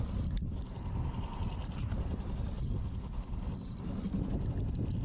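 Spinning fishing reel being cranked to bring in a hooked fish, with light clicks. Both sit under a steady low rumble, which is the loudest thing heard.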